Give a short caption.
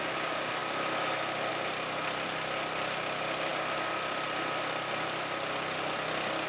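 Concrete mixer engine running steadily at a constant speed, with a thin steady whine over the engine noise.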